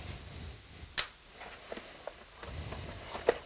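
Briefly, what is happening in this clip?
Plastic shrink wrap and foil card packs being crinkled and torn open by hand, with scattered sharp clicks.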